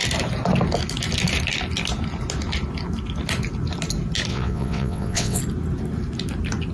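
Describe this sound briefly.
Cats crunching and chewing dry kibble from bowls.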